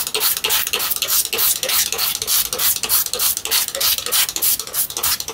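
Hand-held plastic-wrapped pad rubbing soapy wet merino wool on bubble wrap during wet felting. It makes faint, quick, even scrubbing strokes, several a second.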